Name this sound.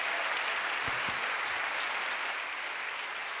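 audience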